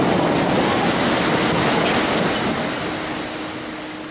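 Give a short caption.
Dubai Fountain water jets rushing and splashing down onto the lake as a loud, even wash of spray noise.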